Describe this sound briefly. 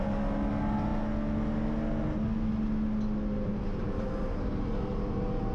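In-car sound of a Spec3 BMW E36 race car's straight-six engine running hard under racing, its pitch climbing through each gear and stepping down at every shift.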